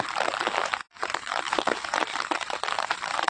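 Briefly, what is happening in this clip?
Steady rain pattering, a dense crackle of drops.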